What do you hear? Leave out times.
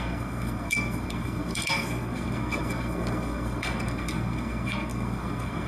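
Adjustable wrenches clicking against brass propane fittings as they are snugged tight on a key valve: a scatter of light metal ticks.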